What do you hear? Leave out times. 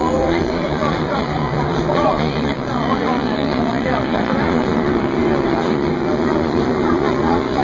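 Crown Supercoach Series 2 bus engine running steadily under way, heard from inside the passenger cabin.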